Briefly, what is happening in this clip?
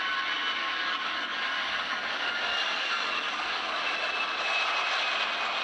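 Jet engines of an AirAsia Airbus airliner at take-off power during its take-off roll. A steady rush carries a high whine that slowly falls in pitch.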